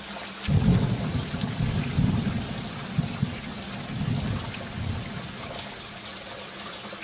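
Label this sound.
thunderstorm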